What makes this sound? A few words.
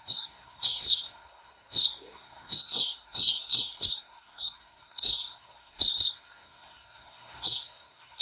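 bird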